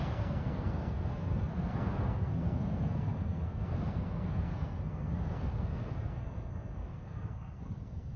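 A loud, steady low rumble with a hiss above it, fading away near the end.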